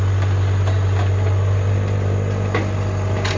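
Heavy diesel engines of a tracked excavator and waiting tractors running steadily while the excavator digs and lifts a bucket of soil. A few sharp knocks sound about two and a half seconds in.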